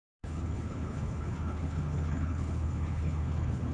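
After a moment of dead silence, a boat's engines start in with a steady low drone and rushing noise, heard from inside the cabin while under way.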